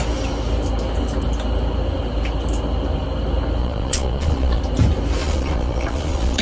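A metal fork clinking and scraping against a plate as spaghetti is twirled and eaten, in a few scattered clicks with a quick cluster near the end.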